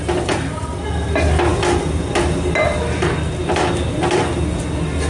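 Wooden spatula stirring thick dal paste and masala in a pressure cooker, scraping and knocking against the pot's sides and bottom in repeated irregular knocks, about two or three a second.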